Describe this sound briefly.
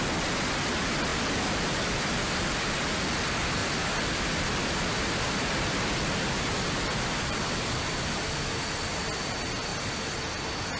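Onboard sound of a model A-10's twin 70 mm electric ducted fans in flight, heard as a steady rushing hiss with a faint high whine that shifts a little in pitch, as carried over an analog FPV video link.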